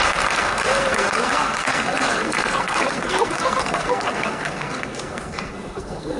Namur, Royal Theater, standing ovation for Electre
Electre from Sophocle adapted by Wajdi Mouawad with Bertrand Cantat in the Choirs.
PCM-M10 internal microphones